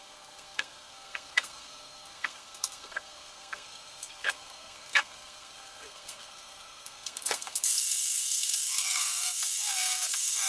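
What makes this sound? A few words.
angle grinder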